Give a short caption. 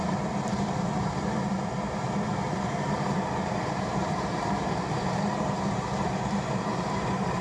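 Homemade waste oil burner, running horizontally on a mix of used engine oil and vegetable oil, burning with a loud, steady, unbroken rumble. It is running somewhat over-fuelled; the owner thinks he has flooded it a bit.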